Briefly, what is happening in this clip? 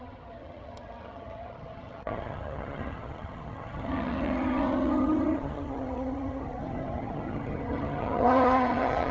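Rally car engine at full throttle, revving up in rising runs through the gears and dropping between them.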